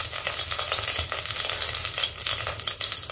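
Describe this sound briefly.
A little cooking oil sizzling and crackling in a hot stainless steel pot on a gas stove: a steady hiss dotted with many small pops.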